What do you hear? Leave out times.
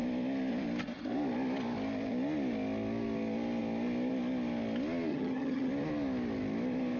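Off-road motorcycle engine running under constantly changing throttle, its pitch rising and falling, with brief dips in loudness several times.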